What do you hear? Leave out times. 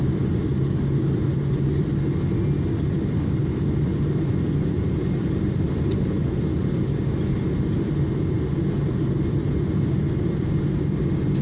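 Steady cabin noise of a Boeing 777 on approach to land: a deep, even rumble of the GE90 turbofan engines and airflow, heard from a window seat beside the engine.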